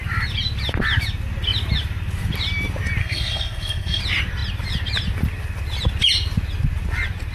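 Many wild birds calling from the marsh, short chirping calls overlapping throughout, with one louder call a little past five and a half seconds in. A low steady rumble and a few sharp knocks lie underneath.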